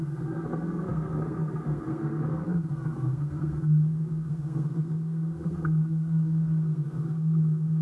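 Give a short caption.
Electric outboard motor of a solar-powered outrigger banca humming at a steady pitch while under way, with small splashes of water against the hull and float.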